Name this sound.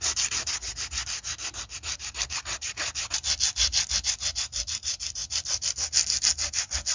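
sandpaper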